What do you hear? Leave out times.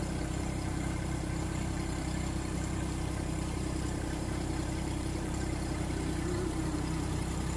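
Kubota B2741 compact tractor's diesel engine running steadily at constant speed, driving the PTO-powered fan and diaphragm pump of a Shaktiman Rakshak-400 air-blast sprayer; the fan's steady rush of air sits over the engine's drone while it sprays.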